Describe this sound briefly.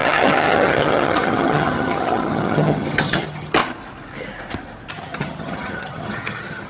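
Skateboard rolling over tarmac, with many sharp clacks and knocks of the board hitting the ground.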